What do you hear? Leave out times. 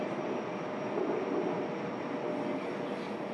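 Fukuoka City Subway 2000-series train with Hitachi GTO-VVVF drive running, heard from inside a passenger car: a steady rumble of wheels on rail with a faint steady whine running through it.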